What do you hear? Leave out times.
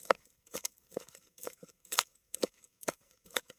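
Large broad-bladed knife cutting grilled chicken breast on a wooden cutting board.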